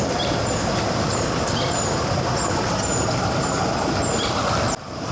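Outdoor rural ambience: a steady hiss with short, high chirps repeating about every half second. The sound drops out for a moment about five seconds in, then returns.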